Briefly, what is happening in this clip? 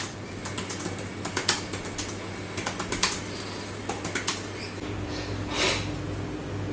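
Typing on a laptop keyboard.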